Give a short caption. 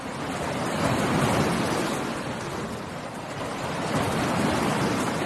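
Sea waves washing ashore.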